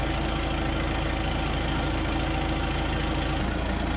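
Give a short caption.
John Deere 450C crawler dozer's diesel engine running steadily at idle.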